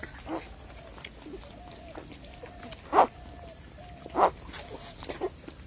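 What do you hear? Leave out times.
Short, sharp animal calls at irregular intervals.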